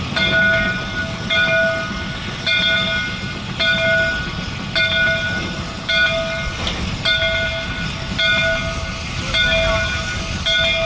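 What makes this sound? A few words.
bell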